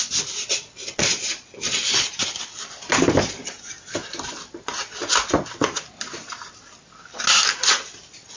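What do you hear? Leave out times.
A handheld corner punch cutting the corners of kraft cardstock: a series of sharp clicks at irregular intervals, with paper rustling and scraping as the card is turned and handled between cuts.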